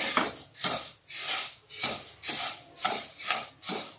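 Wooden spatula stirring sesame seeds dry-roasting in a nonstick kadhai: a rhythmic scraping swish, about two strokes a second, as the seeds are pushed across the pan.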